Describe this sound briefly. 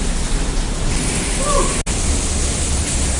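Cold stream water rushing over rocks through a narrow rock cave channel, a steady loud rush.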